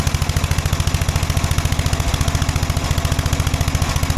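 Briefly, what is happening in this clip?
Wheel Horse garden tractor engine running steadily with a rapid, even exhaust beat, belt-driving a large cordwood saw blade that spins free. The owners judge the blade is being spun too fast to be used safely.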